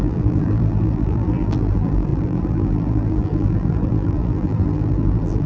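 Steady cabin noise inside an Airbus A321 airliner on approach: the low, even roar of the engines and airflow heard from a window seat over the wing.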